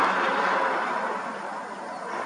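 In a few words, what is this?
truck engine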